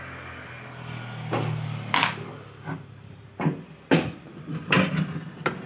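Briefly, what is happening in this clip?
Hands handling the amplifier's metal cabinet while its top cover is taken off: a string of separate sharp clicks and knocks.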